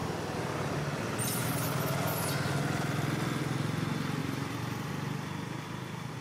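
A motor vehicle passing: a low engine hum that swells about a second in and fades away toward the end.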